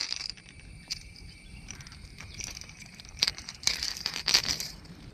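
Insects buzzing steadily in the background, with a few sharp clicks and a brief rustle about three and a half seconds in from hands clipping a pencil lure onto the line's snap.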